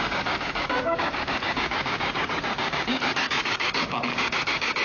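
PSB7 spirit box radio sweeping rapidly through stations, played through a small Bluetooth speaker. It makes a rasping, chopped static at about ten pulses a second, with brief snatches of broadcast sound about one second and four seconds in.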